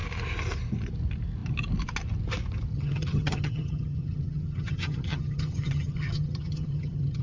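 Ice cubes being crunched between the teeth, a string of sharp irregular crunches, over the steady low rumble of a car.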